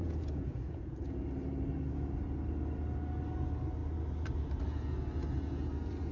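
Steady low drone of a car's engine and tyres heard from inside the cabin while driving.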